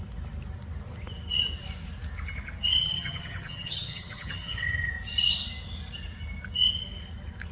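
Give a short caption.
Forest birds chirping, many short calls repeating throughout, over a steady high-pitched insect drone and a low rumble of background noise.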